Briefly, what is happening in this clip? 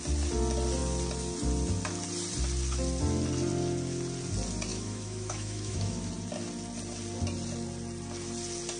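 Rice and orzo sizzling as they fry in a stainless steel pot, stirred and scraped with a metal ladle. This is the stage of toasting the grains in fat for pilaf.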